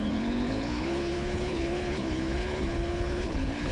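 KTM adventure motorcycle's engine pulling away, its note rising and then holding fairly steady at speed with a few brief dips, over wind and road rush.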